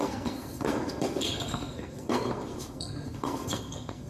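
Tennis ball struck by rackets and bouncing on a hard court during a rally: a string of sharp pops about every half second to a second. The loudest come right at the start and a little past two seconds in.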